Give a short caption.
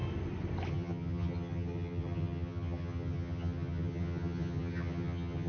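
A steady motor drone with a humming tone.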